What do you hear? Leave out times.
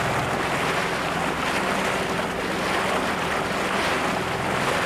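Wind buffeting the microphone and water rushing, over the steady low hum of a boat engine.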